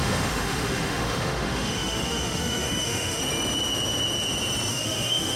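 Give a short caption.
Cassiopeia sleeper train's E26-series cars rolling slowly past, pushed from the rear by an EF510 electric locomotive, with a steady rumble.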